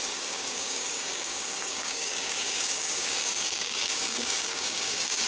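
Sliced vegetables frying in oil in a nonstick pan: a steady sizzle that grows a little louder near the end, with a few faint clicks of a silicone spatula.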